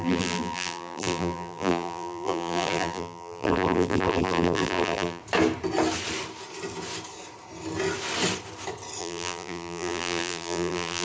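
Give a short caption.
Roti being pressed and turned on a flat iron griddle (tawa) with a hand and a metal spatula: irregular scraping and rubbing with small clicks of metal on the pan.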